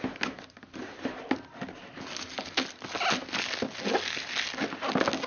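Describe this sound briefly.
Cardboard box being opened by hand, with paper and cardboard rustling, scraping and crinkling in irregular spells.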